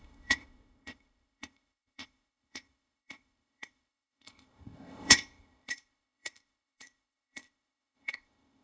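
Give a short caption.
Hammer striking a steel drift driven through the hot eye of a forged axe head on the anvil.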